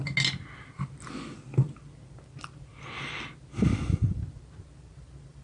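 Scattered light clicks and taps of hands handling soldering tools and the PCB holder on a workbench. A short soft hiss comes a little past two and a half seconds in, then a small cluster of knocks about three and a half seconds in as a hand grips the board holder's clamp.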